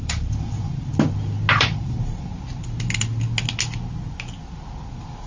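Light, scattered clicks and taps of small plastic clay tubs and a plastic applicator stick being handled, a dozen or so sharp clicks, the loudest about a second in and just before four seconds.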